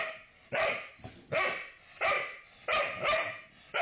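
Whippet barking six times in steady succession, about one bark every two-thirds of a second, while crouched in a play bow: play barks, the dog wanting to play with the cat.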